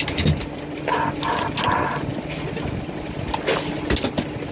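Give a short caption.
Fishing boat's engine running steadily.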